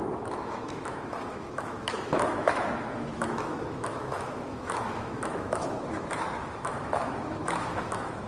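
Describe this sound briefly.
Table tennis rallies.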